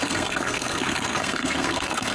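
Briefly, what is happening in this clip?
Steady rush of water: an even hiss with many small ticks in it, holding level throughout.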